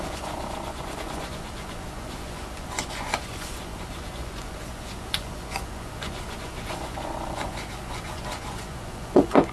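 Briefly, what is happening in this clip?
Cardstock being handled and pressed flat on a cutting mat.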